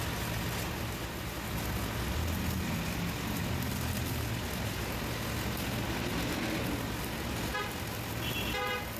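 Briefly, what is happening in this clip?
Stick (SMAW) welding arc crackling and hissing steadily as an E7018 rod is run overhead.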